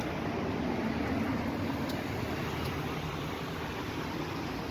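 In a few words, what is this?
road traffic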